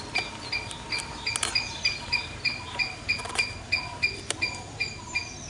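Thin wire being worked through holes in a dry coconut husk, giving scattered clicks and creaks. Under it runs a steady high chirping, about three chirps a second.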